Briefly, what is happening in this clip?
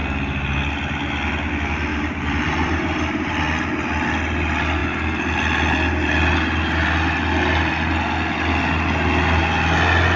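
Diesel farm tractor running under load as it hauls a heavily loaded sugarcane trailer past.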